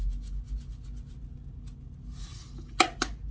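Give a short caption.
Sesame seeds sprinkled over a dish in a pan: scattered light ticks and a short rustling hiss.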